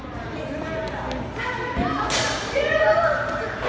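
Echoing chatter of children's voices in a large indoor hall, with a thump about two seconds in, then a loud, high-pitched child's shout lasting about a second.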